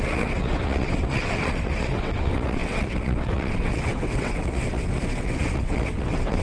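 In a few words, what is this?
train horn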